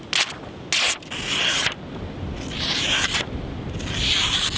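Buck 110 folding knife's blade slicing through a hand-held sheet of paper: a couple of short crisp rustles, then four drawn-out rasping cuts a second or so apart. The clean slicing shows the edge is still razor sharp after heavy whittling.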